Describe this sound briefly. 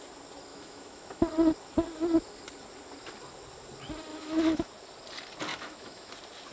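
Insects droning steadily in one high, even tone. Over it come a few clicks and knocks, and short low pitched sounds in clusters.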